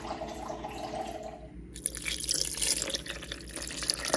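Water running from a refrigerator door dispenser into a measuring cup, the pitch rising a little as the cup fills, stopping just under two seconds in. Then water poured from the cup into a blender jar already part full of liquid, a brighter splashing that lasts to the end.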